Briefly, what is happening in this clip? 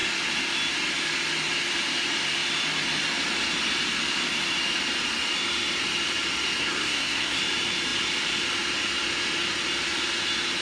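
Electric food processor switched on and running steadily, puréeing chickpeas into hummus; a steady motor whine with a high tone over it.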